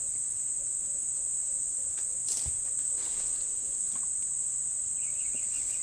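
Insects chirping in a steady, high-pitched chorus in tropical farmland, with a single sharp click about two and a half seconds in. A faint, rapidly pulsing call joins near the end.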